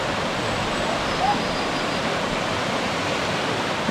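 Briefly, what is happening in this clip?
Steady rushing noise with no clear source.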